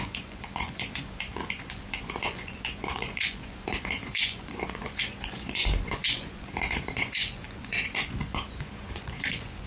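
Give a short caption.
Box cutter blade shaving and slicing a dry, hard bar of striped soap held in the hand.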